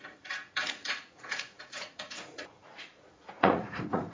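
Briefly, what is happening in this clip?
Irregular clicks, knocks and light rattles of car body parts being handled and fitted by hand, with short quiet gaps.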